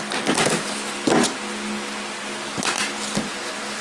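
Tarot cards being handled and shuffled on a cloth-covered table: a series of short, irregular clicks and slaps as the stacks are tapped and pushed together, over a faint steady hum.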